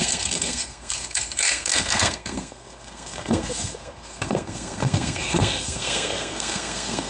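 Hard plastic miniature sprues and terrain frames clicking and clattering against each other as they are stacked back into a cardboard box. A few duller knocks come in the second half.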